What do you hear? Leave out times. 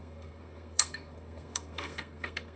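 Clicks and knocks of a square cocobolo pen blank being fitted and clamped in a metal four-jaw lathe chuck.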